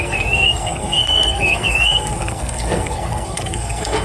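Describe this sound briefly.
Outdoor ambience over a steady low rumble.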